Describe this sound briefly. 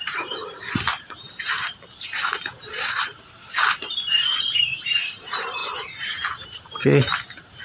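Outdoor rural ambience.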